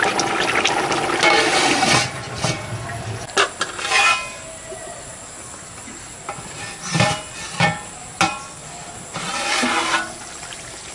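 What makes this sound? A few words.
cooking pot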